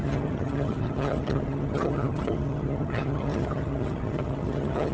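Hand scraper working stripper-softened paint off a wooden boat's deck: a few short, sharp scrapes, the loudest about two seconds in, over a steady low background rumble.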